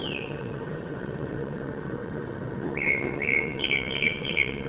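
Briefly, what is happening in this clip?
Male Japanese thrush singing: a phrase of quickly repeated whistled notes ending in a high falling note.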